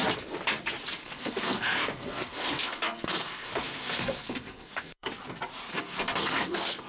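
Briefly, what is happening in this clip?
A person struggling and shifting on a hard moulded-plastic police-car back seat, making many irregular knocks, thumps and rustles, with some low muttering.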